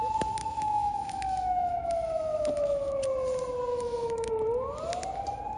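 Distant emergency-vehicle siren: a steady wail that slowly sinks in pitch for about four seconds, then quickly climbs back up and holds. Sharp crackles from a wood campfire pop through it.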